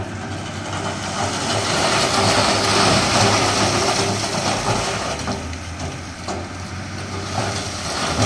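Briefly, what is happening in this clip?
Diesel tipper truck running while stone aggregate pours out of its raised bed.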